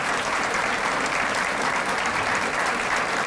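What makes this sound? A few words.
audience applause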